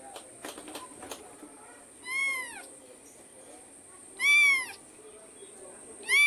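Young kitten meowing three times, each a high arching cry that rises and falls in pitch, louder each time. A few soft clicks in the first second or so.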